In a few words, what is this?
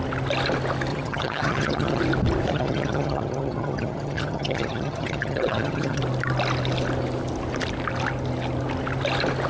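kayak paddle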